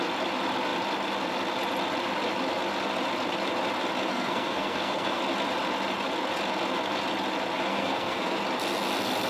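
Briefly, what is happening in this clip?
Bench belt-and-disc sander running steadily while a piece of horn is ground against the sanding disc. The grinding hiss grows harsher and eases off at times as the horn is pressed on and lifted away.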